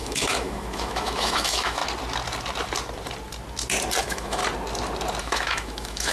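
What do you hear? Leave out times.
Plastic packaging crinkling and rustling as the wrapped cakes are handled, with a few sharp crackles.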